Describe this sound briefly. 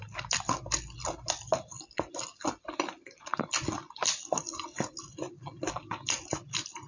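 Close-miked chewing and crunching of crispy deep-fried catfish, with small crackles as the crisp coating and flesh are pulled apart by hand.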